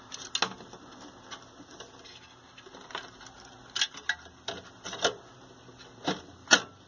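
Scattered sharp clicks and light knocks as a TV's IF circuit board and its cables are handled and fitted into the set's chassis. The loudest click comes near the end.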